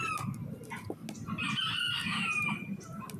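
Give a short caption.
Rooster crowing again and again, with chickens clucking between the crows. Scattered sharp clicks.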